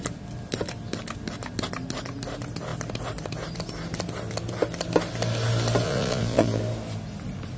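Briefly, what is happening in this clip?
Thick, sticky slime mixture being stirred in a plastic tub, with foam folded in later: wet squishing with a run of sharp clicks and taps.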